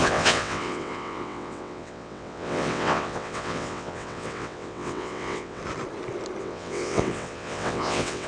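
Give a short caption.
Intermittent rustling and scuffing of footsteps and clothing in dry leaf litter and brush at the foot of a tree, with scattered short scrapes.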